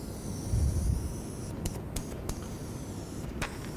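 Steady room hiss with a brief low thump about a second in, then four sharp clicks in the second half, the last the loudest.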